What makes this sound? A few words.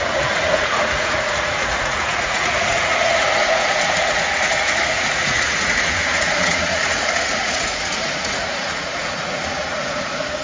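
model train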